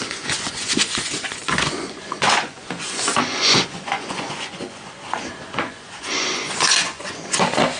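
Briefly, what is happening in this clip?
Paper and cardboard packaging being handled.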